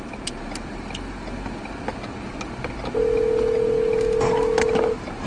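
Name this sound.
ringback tone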